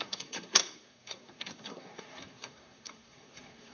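Light metallic clicks and clinks of a steel lift-kit shock-mount plate, U-bolt and cap screw being handled and fitted by hand against a golf cart's leaf spring and brake cable mount. About half a dozen clicks come in the first two seconds, then only faint handling sounds.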